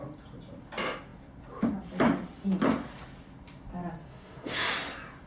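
A few sharp knocks and thuds from bodies shifting on a padded exercise bench during an assisted exercise, about one to three seconds in. A long rushing hiss follows near the end.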